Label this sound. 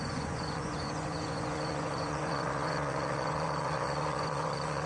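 cricket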